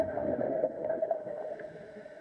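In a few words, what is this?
scuba bubbles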